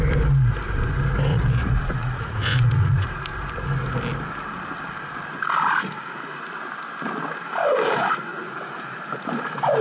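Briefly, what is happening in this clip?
Underwater noise at the camera.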